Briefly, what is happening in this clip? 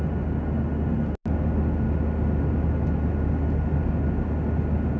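Steady cabin noise of an airliner in cruise.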